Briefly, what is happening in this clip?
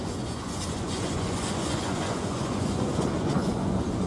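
A train running along the track, its wheels clicking over the rail joints in a steady continuous run.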